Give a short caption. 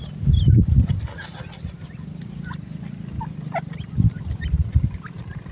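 Grey francolins dust-bathing in dry soil: short bursts of wing-fluttering and scuffling in the dust.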